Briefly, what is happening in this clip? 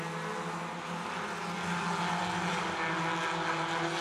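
A pack of Honda four-cylinder Street ModZ import race cars running hard around a paved oval, several engines revving over one another.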